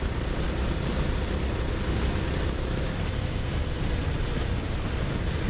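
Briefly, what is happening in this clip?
Motorcycle ride at speed: steady wind rush over the microphone with the bike running underneath.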